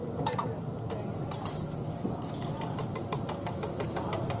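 Metal spoon clinking against a steel bowl of beaten egg: a few scattered clinks, then a fast even run of clinks about six a second from about two and a half seconds in. A steady low hum and crowd chatter lie underneath.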